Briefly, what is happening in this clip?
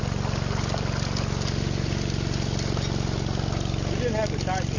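Small gold suction dredge's gasoline engine and pump running steadily at a constant speed, with water rushing through the sluice.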